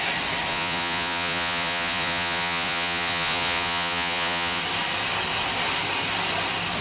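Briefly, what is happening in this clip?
Homemade band sawmill's steel blade ripping lengthwise through a long coconut-wood beam: a steady, even, high hissing noise of the blade in the cut.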